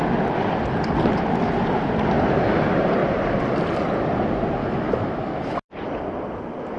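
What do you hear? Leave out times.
Fast mountain river rushing over rapids, a steady roar of water.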